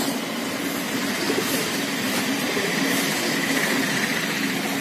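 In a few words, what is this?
pigeon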